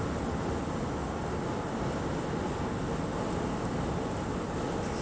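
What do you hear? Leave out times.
Steady road noise inside a car's cabin at freeway speed: an even, low rumble of tyres and engine.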